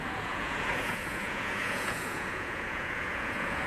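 Steady road traffic noise from cars passing on a city street.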